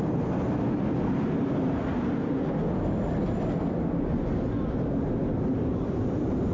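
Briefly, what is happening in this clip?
Inside a 1930s BMT Standard subway car running along the track: a loud, steady rumble of wheels and traction motors.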